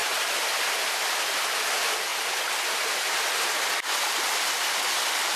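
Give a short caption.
Stream water rushing steadily over rocks.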